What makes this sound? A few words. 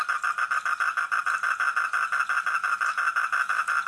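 frog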